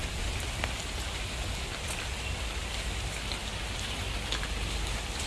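Steady rain falling, with a few faint drop ticks.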